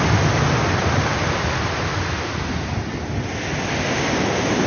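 Steady wash of ocean surf mixed with wind buffeting the microphone, easing briefly about three seconds in.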